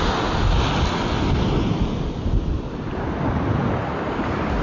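Surf breaking and washing on a sand beach, with wind buffeting the microphone; the hiss of the wash swells over the first couple of seconds and then eases.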